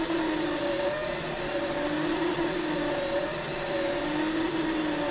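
Monoprice Mini Delta delta 3D printer printing, its stepper motors whining in two steady tones that waver slightly in pitch as the arms move the print head; a noisy little bugger.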